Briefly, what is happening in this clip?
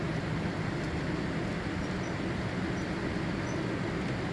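Steady cabin noise of a Boeing 787-8 on approach, heard inside the cabin by the wing: a low jet-engine hum under a constant rush of air.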